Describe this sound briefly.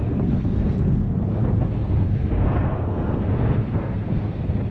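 Wind buffeting a GoPro action camera's microphone, mixed with the rush and splash of water skis cutting across a lake at towing speed. The noise is loud and steady.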